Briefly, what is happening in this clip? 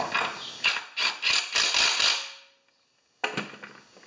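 Metal tools and small hardware clinking and rattling in three short irregular clusters, with no drill running.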